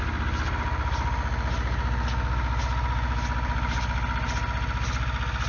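An engine idling steadily with an even, rapid low pulse.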